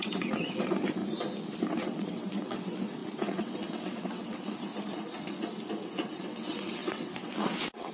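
Wood fire burning in a biochar cook stove made from 20-litre oil drums: a steady rushing 'rocket kind of sound' of the draught through the burn chamber, with frequent crackles.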